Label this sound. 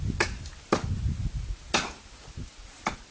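chopping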